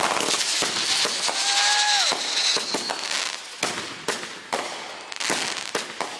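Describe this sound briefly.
Four 500 g consumer firework cakes firing together: a rapid, overlapping string of launches and bangs.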